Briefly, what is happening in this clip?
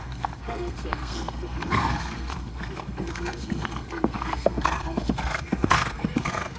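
Hoofbeats of a horse cantering on an arena's sand footing and jumping fences: a run of soft thuds.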